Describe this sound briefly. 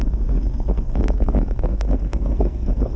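Wind buffeting the microphone of a moving bicycle, a loud steady rumble, with many small clicks and rattles from the tyres and bike on the crushed-gravel trail.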